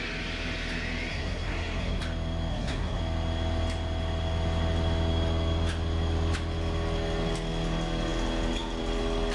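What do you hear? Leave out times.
1962 Dover hydraulic elevator power unit running, its pump motor giving a steady hum and whine with occasional clicks.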